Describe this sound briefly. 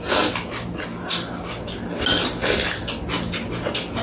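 Metal spoons and chopsticks clinking and scraping against bowls while eating, in scattered sharp clinks, a few of which ring briefly.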